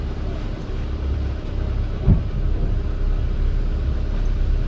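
Car engine idling steadily, heard from a camera on the car's roof, with a single knock about two seconds in.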